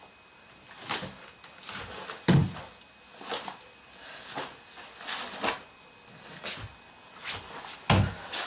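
A karate gi snapping sharply with each strike and block of the kata Naihanchi Sandan, with two heavy thuds of a bare foot stamping on a wooden floor, about two seconds in and again about eight seconds in.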